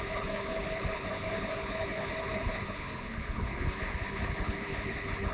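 Full-size SUV's engine running at high revs as it drives through mud, its pitch dipping briefly about halfway through and climbing back.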